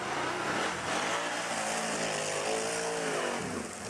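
ATV engine revving hard under load as it churns through deep mud. Its pitch rises around the middle and drops away near the end.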